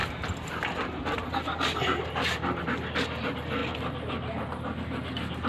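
A Labrador retriever panting rapidly, with scattered light clicks and rattles throughout.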